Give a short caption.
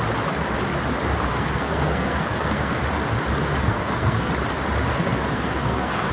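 Shallow mountain stream flowing over rocks and stones: a steady, even rush of running water.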